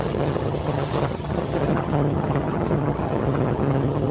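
Wind buffeting the microphone in a steady rush, over the running engine and spray of a Sea-Doo 3D jet ski carving turns at speed on choppy water.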